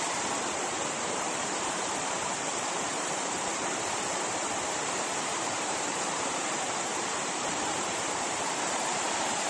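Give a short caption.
Whitewater rapids of a rocky river rushing steadily over and between boulders.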